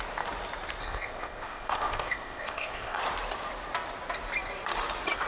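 Indoor sports hall background noise with scattered sharp clicks, a few louder ones about one and a half, two and a half and four and a half seconds in, and some brief high squeaks.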